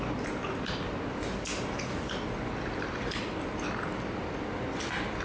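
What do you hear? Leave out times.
Close-miked chewing of cooked abalone: scattered small wet mouth clicks and smacks over a steady low hum.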